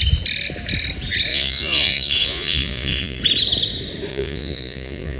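Insects chirping in high, steady tones, with a few short looping chirps among them, over a low rumble.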